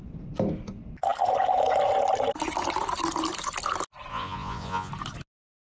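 Milk poured from a carton into a tall glass, the pitch of the filling rising slowly as it fills, then a second shorter pour that stops about five and a half seconds in. A short knock sounds just before the first pour.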